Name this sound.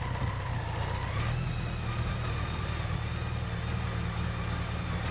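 motorcycle engine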